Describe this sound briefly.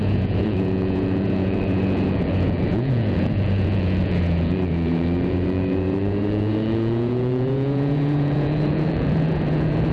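Motorcycle engine recorded on the bike itself while riding a winding road. Its pitch climbs under acceleration and drops away several times as the rider shifts and slows for bends, over a steady rush of wind noise.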